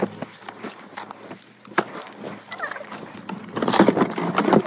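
Bags and items being shifted about in a car boot: scattered knocks and rustles that get thicker about four seconds in. A brief warbling animal call is heard at the very start.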